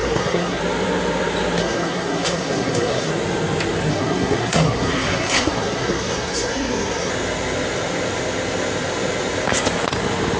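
Steady mechanical hum of an M7 commuter railcar's restroom, ventilation and train running together. Almost five seconds in comes one sharp knock as the plastic toilet lid is raised and swings back, followed by a couple of lighter clicks, and a few more light clicks near the end.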